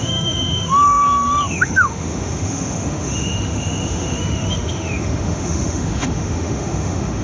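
Steady high-pitched insect buzzing, with a few short whine-like animal calls: a held note with rising flicks about half a second in, the loudest part, and another held high note that slides down around three and a half to four and a half seconds in.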